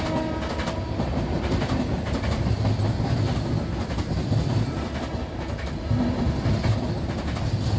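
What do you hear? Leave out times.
Indian Railways express train running through a station.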